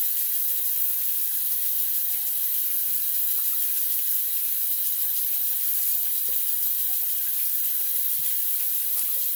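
Bathroom sink tap running steadily into the basin while a shaving brush is rinsed under it.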